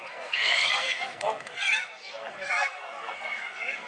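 Men shouting short calls across an open rugby league field, several brief yells with a wavering pitch, over a background of voices.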